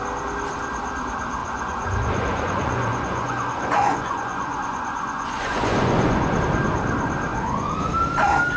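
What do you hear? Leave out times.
Emergency-vehicle siren wailing: its pitch rises and falls.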